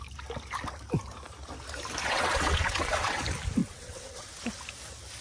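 Water splashing, louder for about a second and a half in the middle, with a few small knocks.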